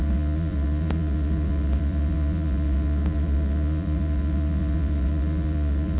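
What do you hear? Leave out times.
Steady electrical mains hum on the audio feed: a low buzz with a stack of overtones that never changes, with faint scattered clicks.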